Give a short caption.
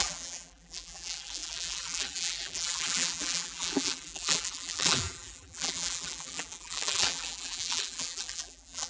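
Plastic bubble wrap crinkling and crackling as it is handled and pulled back off a cardboard box, with many short sharp crackles and brief pauses.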